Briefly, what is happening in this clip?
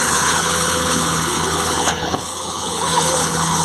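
L&T-Komatsu PC200 hydraulic excavator's diesel engine running steadily as the machine digs in wet mud.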